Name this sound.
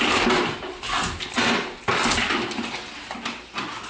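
dog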